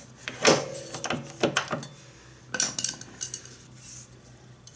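Metal-on-metal clinks and taps of a screwdriver working the small pivot axle out of a motorcycle footpeg bracket: a handful of sharp clinks, some briefly ringing, mostly in the first three seconds, the loudest about half a second in.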